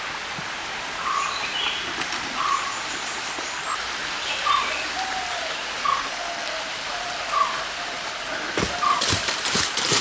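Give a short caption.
Woodland ambience.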